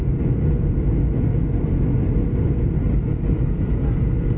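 Steady low roar of jet airliner cabin noise, the engines and rushing air heard from inside the cabin during the descent before landing.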